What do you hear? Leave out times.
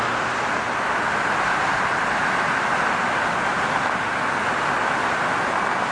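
Jet airliner's engines at takeoff power: a steady jet roar that slowly fades as the plane climbs away, with a faint engine hum dropping slightly in pitch.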